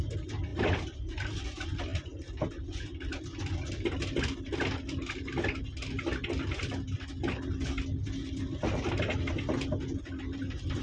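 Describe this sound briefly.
Car driving on a gravel dirt track, heard from inside the cabin: a steady low engine and tyre rumble with a constant hum, and frequent small clicks and knocks from the rough road.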